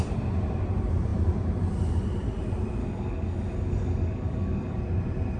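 Steady low rumble and hum of a hydraulic elevator car travelling. A few sharp clicks come at the start, from a round vandal-resistant car button being pressed.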